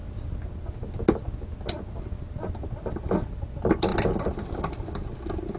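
Light metallic clicks from a hand-cranked circular sock machine's needles and latches being handled, a few separate clicks at first, then a denser clatter about four seconds in.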